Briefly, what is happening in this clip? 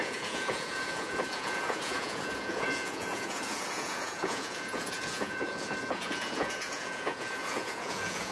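Loaded railroad tank cars rolling past, their steel wheels clacking over the rail joints, with a thin steady high-pitched squeal from the wheels running through it.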